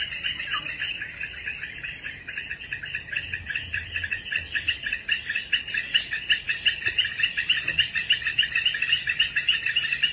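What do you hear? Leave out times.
Insect chorus.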